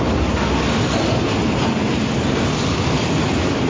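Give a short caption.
Container freight train wagons rolling past at close range at a steady speed: a continuous rumble of steel wheels on rail with rhythmic clacking over rail joints.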